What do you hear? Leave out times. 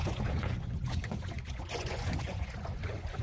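Wind rumbling on the microphone aboard a small wooden outrigger boat under way at sea, with scattered clicks and knocks.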